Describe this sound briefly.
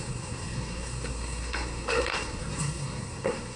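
Scattered light clicks and taps, about six.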